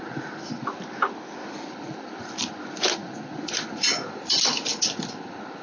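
Long black straps being handled and threaded around a rod-locker tube on a truck rack: a scattered series of short plastic clicks and rattles, the busiest stretch about halfway through.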